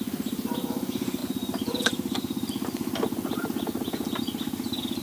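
A small engine running steadily with a fast, even throb, with a few light clicks over it.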